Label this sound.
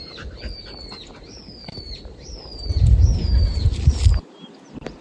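cultivator engine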